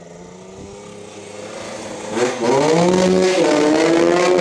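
Yamaha DT125RE two-stroke single with a Giannelli aftermarket exhaust, running quietly at first, then accelerating hard from about two seconds in. It gets much louder and higher in pitch, dips briefly about halfway through, then climbs again, as the bike rides under a concrete overpass.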